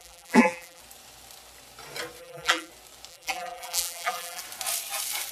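Metal spatula scraping against a cast iron skillet as it works under a frying egg white to free it, over the sizzle of the egg in hot oil. A sharp scrape about half a second in and another near the middle are the loudest sounds, then quicker scraping strokes follow in the last couple of seconds.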